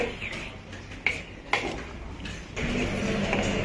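A steel spoon clinks a few times against a steel plate of rice. A steady background noise comes in at about three seconds.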